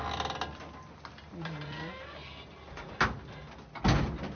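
Rustling, then several sharp knocks and clatters on wood, loudest just after three seconds and again around four seconds. A short low call that dips and rises in pitch sounds about two seconds in.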